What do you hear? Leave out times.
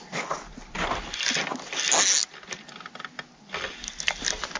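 Irregular crunching and scraping of boots and tackle on granular spring ice while a bottom-fishing line is wound in on a spinning reel.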